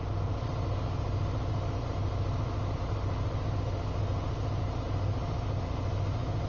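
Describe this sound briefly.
Air compressor running with a steady, even drone and a strong low hum.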